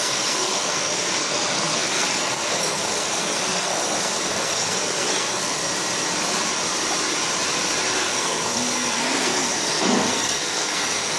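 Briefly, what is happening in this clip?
Steady whir and hiss of running plastics-factory machinery.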